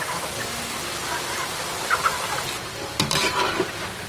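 Breadfruit slices deep-frying in oil in a wok, sizzling steadily. A wire skimmer clinks and scrapes against the wok a few times a little past three seconds in.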